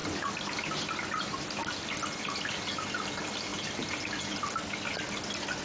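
Aquarium water dripping and bubbling: a steady scatter of small, irregular drops and pops over a faint steady hum, with a few sharp clicks.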